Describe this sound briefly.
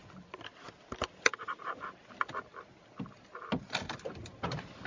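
A string of sharp clicks and rattles inside a car.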